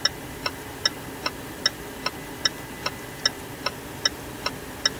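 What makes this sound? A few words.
level crossing bell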